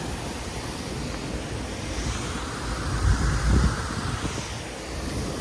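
Outdoor background noise: a steady hiss with a low rumble that swells briefly a little past halfway.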